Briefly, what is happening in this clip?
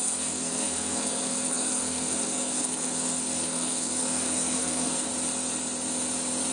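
Plasma cutter cutting 2 mm stainless steel sheet: a steady, high-pitched hiss from the torch over the steady hum of the machine's built-in compressor.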